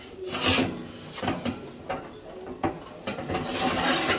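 A metal oven tray scraping and sliding on the oven rack, with several sharp knocks and the rustle of parchment paper as the asparagus spears on it are handled.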